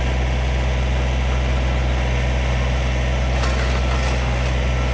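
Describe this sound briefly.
John Deere compact tractor's diesel engine running steadily while it powers a three-point hitch post hole digger auger boring into clay.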